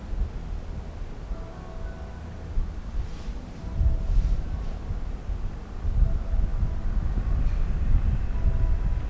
(binaural) church bells from different villages echoing over the mountains.